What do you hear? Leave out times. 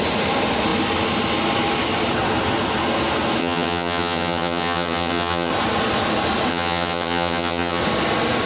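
LD blown film extrusion plant running: a steady machine noise of its air blower and drive motors, with a faint high whine held throughout.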